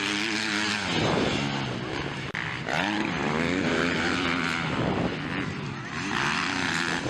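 Motocross bike engines revving, their pitch repeatedly climbing and dropping as the throttle is opened and closed.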